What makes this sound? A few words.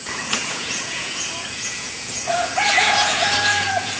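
fruit bats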